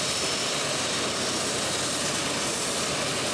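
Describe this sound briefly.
A train passing close by, its diesel locomotives working hard up a grade: a loud, steady rumble and rolling noise, with thin high-pitched squeals coming and going.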